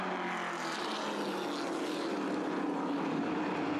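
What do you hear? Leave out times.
A pack of short-track race trucks running at racing speed, several engines overlapping, their pitches sliding up and down through the turn.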